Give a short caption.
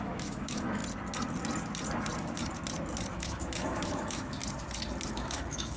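Stainless pocket-knife blade drawn again and again through a small handheld knife sharpener: quick, repeated scraping strokes of metal on the sharpener as the edge is ground down.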